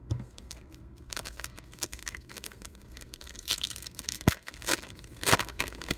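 Foil wrapper of a baseball card pack being torn open and crinkled by hand, a dense run of crackling rips starting about a second in, loudest toward the end as the cards are pulled out.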